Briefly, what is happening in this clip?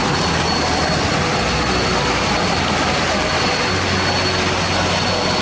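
Small river cascade of water running over granite rock slabs, a steady rushing noise with a low rumble that swells and fades.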